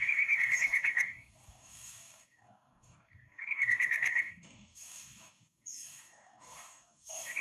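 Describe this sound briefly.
Yellow-vented bulbul singing.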